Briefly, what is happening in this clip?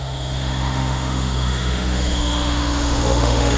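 Size-700 radio-controlled model helicopter flying in to land, its rotor giving a steady whirr with a rhythmic 'phuep-phap' blade beat. It grows louder as it comes closer.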